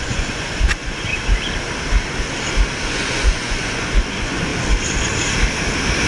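Ocean surf breaking and washing against the rocks, with wind on the microphone, and a short low thump repeating about every two-thirds of a second.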